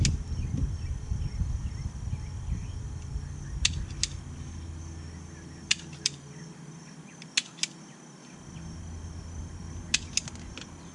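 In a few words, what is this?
wire stripper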